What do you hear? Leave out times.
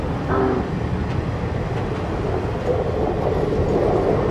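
Union Pacific passenger cars rolling past at close range, a steady loud sound of steel wheels running on the rails.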